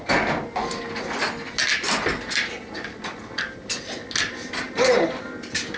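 Small plastic toys clicking and knocking together as a toddler handles them, in irregular taps throughout. A brief vocal sound comes about four and a half seconds in.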